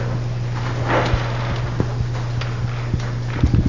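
Steady low mains hum from the hall's sound system, with faint rustling and a few soft knocks from a microphone being handled, the knocks grouped near the end.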